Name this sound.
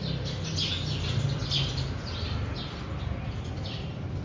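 sparrow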